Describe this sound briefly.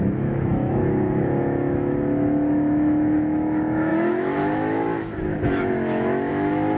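Ford Mustang engine under hard acceleration with a manual gearbox, heard from inside the cabin.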